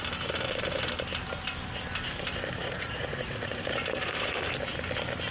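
Hotpot broth simmering in a metal pot on a tabletop burner, with small clinks of chopsticks and a ceramic rice bowl and one sharper clink about four seconds in.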